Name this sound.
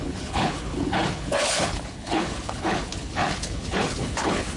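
steam locomotive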